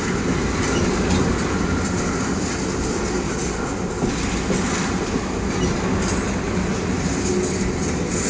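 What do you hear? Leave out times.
Loaded ethanol tank cars of a freight train rolling slowly past, a steady rumble with the clatter of wheels over the rail joints.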